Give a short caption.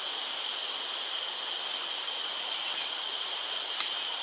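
Steady high buzzing drone of forest insects.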